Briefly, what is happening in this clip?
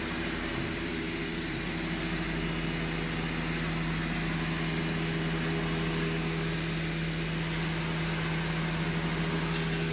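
A running CNC router: a steady mechanical drone with several held tones over an even hiss, unchanging throughout.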